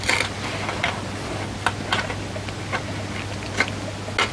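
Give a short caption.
Small pointed hand tool scraping and picking inside a hole in a thin plywood plate on a balsa wing. Irregular light clicks and ticks.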